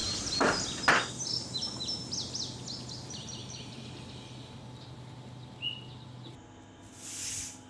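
Two sharp knocks on wood about half a second in, from wooden planter boxes being assembled, then a run of high bird chirps that fades away. Near the end comes one swish of a bamboo broom sweeping the pavement.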